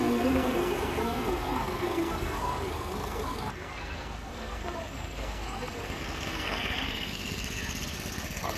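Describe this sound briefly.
Several people talking at once over the steady low running of a vehicle engine.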